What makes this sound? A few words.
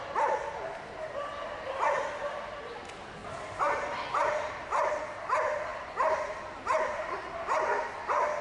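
dog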